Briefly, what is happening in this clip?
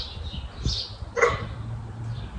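A dog barking.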